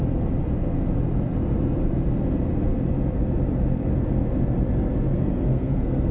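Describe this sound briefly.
A car driving along a road: steady engine hum over tyre and road rumble.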